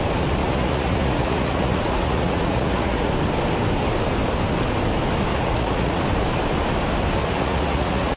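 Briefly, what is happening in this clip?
Dettifoss, a large glacier-fed waterfall, pouring over its brink: a loud, steady rush of falling water, heaviest in the low rumble.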